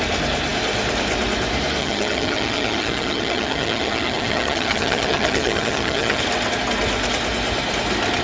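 Sunbeam stand mixer's motor running steadily, its dough hooks kneading stiff bread dough in the bowl.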